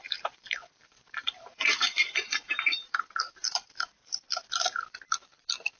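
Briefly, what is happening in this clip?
Seed being cracked and picked at on a bird feeder, close to the feeder camera's microphone: irregular small clicks and crunches.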